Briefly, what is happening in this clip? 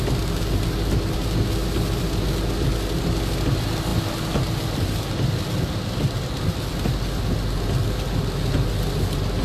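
Steady rumble inside a car's cabin driving through heavy rain on a flooded road: low road and tyre noise mixed with rain on the car and spray, with a faint steady hum.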